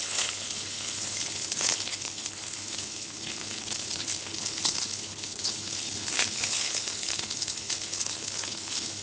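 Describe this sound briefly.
Halved Brussels sprouts frying cut-side down in hot oil in a stainless steel pot. A steady sizzle runs throughout, with scattered crackles and pops as the cut faces brown.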